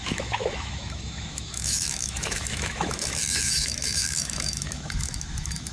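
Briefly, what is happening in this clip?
Spinning reel being cranked on a lure retrieve from a fishing kayak, over water lapping at the hull and a steady low rumble.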